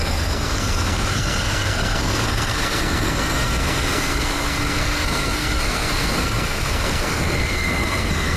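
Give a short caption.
Royal Enfield Interceptor 650 parallel-twin motorcycle being ridden through town traffic, its engine running under a steady wind rumble on the bike-mounted camera's microphone.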